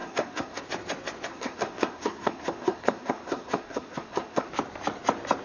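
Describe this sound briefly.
Mini hand bicycle pump inflating a mountain-bike inner tube through the valve, worked in quick, even strokes.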